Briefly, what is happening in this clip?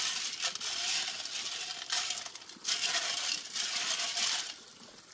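Small freshwater snails being washed by hand in a metal pot of water: shells rattling and clicking against each other and the pot, with water sloshing and pouring, in a few long bursts and the odd sharp click.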